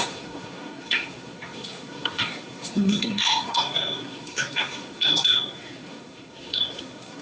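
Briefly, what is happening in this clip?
A metal fork and cutlery clinking against a ceramic bowl.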